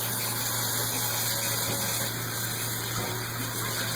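Tap water running steadily into a sink while a Slippersock casting sock is wetted under it.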